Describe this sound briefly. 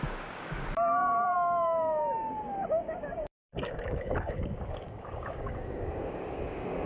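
Waterfall pouring into its pool: a steady rush of water.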